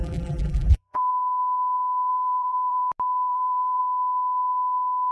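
Loud hiss of TV static that cuts off suddenly about a second in. It is followed by the steady single-pitch test tone of a 'Please Stand By' broadcast test card, broken by a short click a little past the middle.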